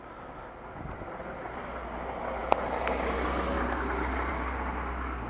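A motor vehicle driving past, its engine and tyre noise swelling to a peak about three and a half seconds in and then fading, with one sharp click near the middle.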